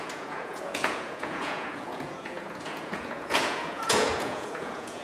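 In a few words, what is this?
table football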